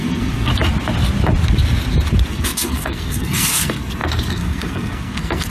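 Sliding-door roller assembly in its black plastic housing being worked by hand out of the door's metal bottom rail: scattered small clicks and knocks, with a short scraping rasp about three and a half seconds in.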